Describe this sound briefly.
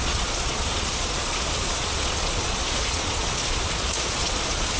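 Steady rain falling, an even rushing patter with a low rumble under it, from a rain ambience track. A few sharp faint clicks stand out here and there.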